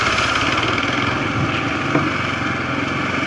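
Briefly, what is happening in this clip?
Single-cylinder dual-sport motorcycle engine running while riding a dirt trail, its note swelling and easing with the throttle several times. Two sharp knocks from bumps are heard along the way.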